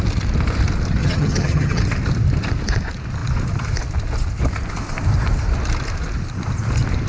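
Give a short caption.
Wind buffeting the action camera's microphone as a mountain bike descends a dirt singletrack at speed, with tyre noise on the dirt and frequent small clicks and rattles from the bike over rough ground.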